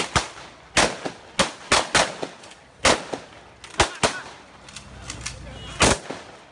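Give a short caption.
A long series of sharp, loud bangs at irregular spacing, sometimes two or three in quick succession, about twenty-five in all.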